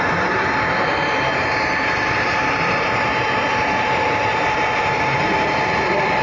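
HO scale model train running along the track, picked up close by an on-board camera: a steady whirring hiss of motor and wheels on rail, with a constant whine over it.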